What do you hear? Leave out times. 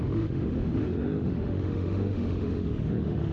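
Off-road race engine heard from on board, revving continuously and rising and falling in pitch as the throttle is worked through the course, with a rough rushing noise over it.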